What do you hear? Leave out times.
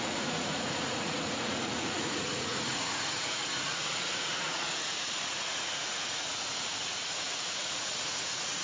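Sullair portable air compressor driven by a Caterpillar 3306 six-cylinder diesel, running steadily with a strong hiss over the engine note.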